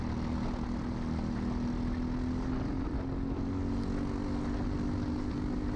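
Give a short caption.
Briggs & Stratton LO206 four-stroke single-cylinder kart engine at race speed, heard onboard.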